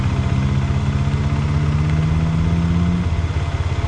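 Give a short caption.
KTM 390 Adventure's single-cylinder engine running steadily at low road speed, a constant low rumble.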